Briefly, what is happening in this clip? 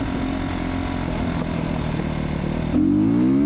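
GPX FSE300R motorcycle engine, running on an ARacer Mini5 aftermarket ECU whose tune is still being tweaked, revving up and down through the gears as the bike is ridden.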